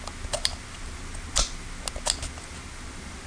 Sound effects > Objects / House appliances
FX Cigarette Lighter 01
Smoke 'em if you get 'em.
zippo, cigarette, smoking, lighter, fx